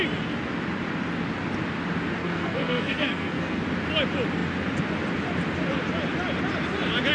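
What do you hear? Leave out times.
Pitch-side sound of a football match with no crowd noise to speak of: players shouting to each other over a steady background hiss.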